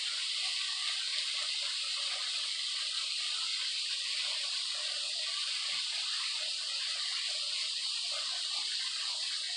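Small waterfall falling steadily down a rock face into a cave: a continuous, even hiss of splashing water.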